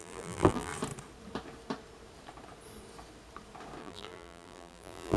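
Handling noise of gloved hands turning a metal ring: soft glove rustles and small ticks, with two sharp knocks, one just under half a second in and one near the end.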